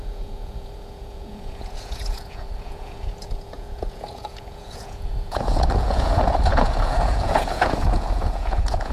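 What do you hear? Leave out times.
Fabric ice shelter and gear sled being handled.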